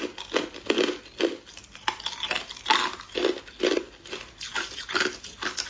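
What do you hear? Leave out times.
A person biting and chewing hard clear ice close to the microphone.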